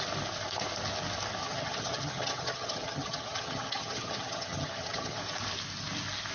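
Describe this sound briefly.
Green beans and shrimp sizzling and bubbling in sauce in a wok, with a spatula scraping and clicking as fried shrimp are pushed out of a glass bowl into the pan.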